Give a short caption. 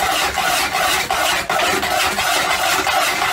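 A spoon stirring boiled maggots and sugar water in an enamelled steel pot.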